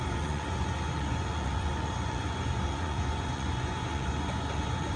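A steady low hum, like a running appliance or room machinery, with a faint thin tone above it and no distinct events.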